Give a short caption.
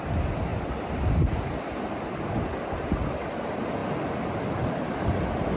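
River water rushing steadily over rocks in shallow rapids.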